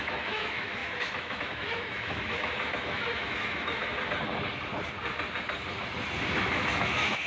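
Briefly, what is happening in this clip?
Covered hopper cars of a freight train rolling past close by, their wheels running steadily on the rails.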